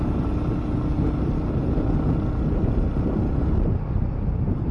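Loud wind buffeting on the microphone while riding a Royal Enfield Hunter 350 at highway speed, with the bike's single-cylinder engine running underneath. A steady low hum fades out about one and a half seconds in.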